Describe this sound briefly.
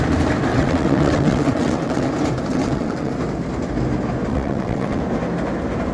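A spirit-fired live-steam gauge 0 tinplate locomotive, a 1905 Bing, running with its train on tinplate track: a steady clattering rumble of wheels on the tin rails.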